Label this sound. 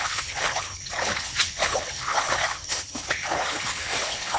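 footsteps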